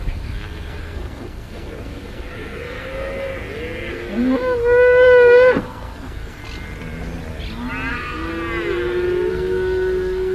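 A herd of cattle mooing, several calls overlapping. The loudest is a long moo from about four seconds in that stops abruptly at six, and another long, lower moo runs from about seven and a half seconds in until near the end.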